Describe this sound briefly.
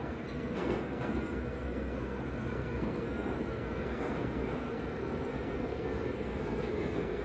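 Em-501 metro train braking into a station: the whine of its running gear falls steadily in pitch over a constant wheel-and-rail rumble, with occasional clicks from the rail joints.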